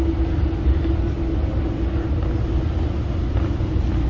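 Steady low rumble of a large exhibition hall's room tone, likely its ventilation, with a faint steady hum.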